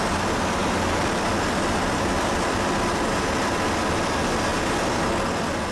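Steady engine and road noise inside a bus moving at highway speed, with a low engine hum under the rush, fading out near the end.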